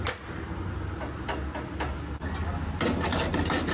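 Metal kitchen utensils clinking and tapping against pots and a griddle over a steady low hum. The clinks are scattered at first and come thick and fast from about three seconds in.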